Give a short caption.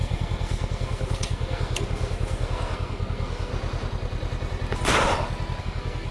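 Honda CB500X parallel-twin engine idling steadily while the bike stands still.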